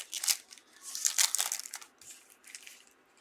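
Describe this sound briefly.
Foil wrapper of a trading-card pack being torn open and crinkled by hand.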